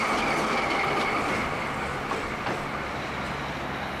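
DE65 diesel locomotive and container freight train going past on the rails and moving away. A high, steady wheel squeal and wheel noise fade over the first couple of seconds, with one sharp clank a little past the middle.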